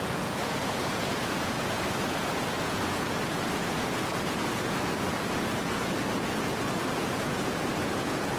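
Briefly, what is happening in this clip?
Steady rushing of river water: an even, unbroken hiss with no separate events.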